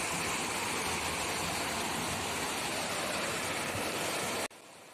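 Fast floodwater rushing in churning, turbulent waves, a loud, steady rush that cuts off abruptly about four and a half seconds in.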